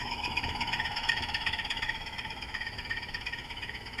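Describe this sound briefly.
Model Class 24 diesel locomotive running along the track, heard from a camera riding on it.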